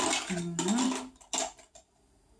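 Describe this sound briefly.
Plastic toy dishes and play food clattering as they are handled and set down, with a few separate knocks.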